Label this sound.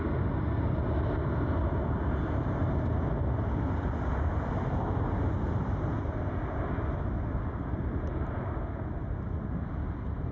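jet engine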